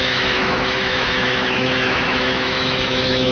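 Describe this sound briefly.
1993 Kawasaki 650SX stand-up jet ski's two-stroke twin engine running at a steady cruising speed, over the rush of water and spray against the hull.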